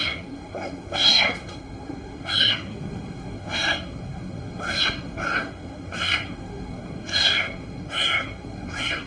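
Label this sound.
kitten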